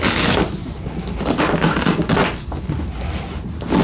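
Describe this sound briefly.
Irregular rustling, scraping and soft knocks as an alto saxophone is fitted into a padded leather case, its foam pads pressed and pulled into place around the horn.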